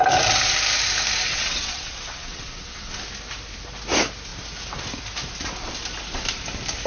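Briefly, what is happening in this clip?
Chopped onion frying in hot oil in a stainless steel sauté pan. A shorter hiss comes first.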